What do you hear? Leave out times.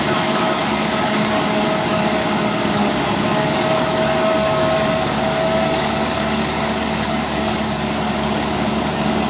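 Deutz-Fahr tractor running under load while driving a mounted forage harvester that cuts and chops Napier grass and blows it up the spout into the hopper. It makes a loud, steady machine drone with a constant hum.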